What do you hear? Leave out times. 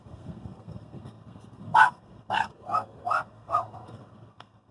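Bandit the dog barking excitedly at a wild donkey.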